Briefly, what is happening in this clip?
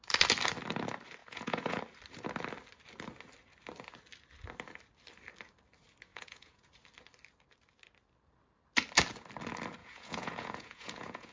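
Hands crushing starch-packed soap, with crisp crunching and crackling in quick runs.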